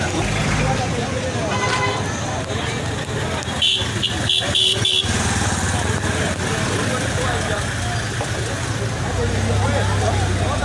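A vehicle horn sounding about four short toots in quick succession about halfway through, over the chatter of a crowd on the street. A vehicle engine runs low underneath and grows louder near the end as a pickup truck passes close by.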